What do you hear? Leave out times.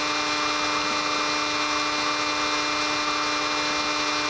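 Steady mechanical hum at a fixed pitch with many overtones, picked up underwater.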